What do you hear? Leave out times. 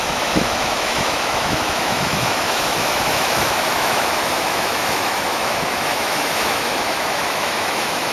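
Steady wash of Pacific surf breaking on coastal rocks, with wind gusting on the phone's microphone.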